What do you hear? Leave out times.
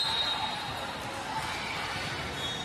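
Indoor volleyball play: the ball being struck and bouncing, short sneaker squeaks on the court, and spectators talking and calling out in a large, reverberant hall.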